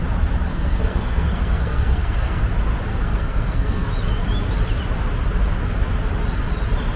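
Steady low rumble of city traffic, with faint short bird chirps over it now and then.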